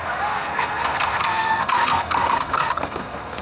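RC racing boat's motor whining and rising in pitch as it speeds away, then cutting in and out in choppy bursts for a second or so, before rising again and holding a steady high whine near the end.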